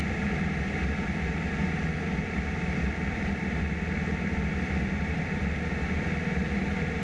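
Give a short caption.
Piper PA-28 Cherokee's four-cylinder Lycoming engine and propeller in cruise flight, a steady drone heard inside the cabin, holding one even pitch throughout.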